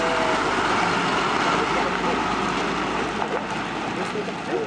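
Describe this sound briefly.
Rear-loading garbage compactor truck's engine running steadily with outdoor noise.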